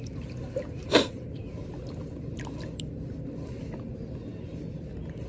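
Creek water running steadily, with a few faint drips and one short sharp burst about a second in, the loudest moment.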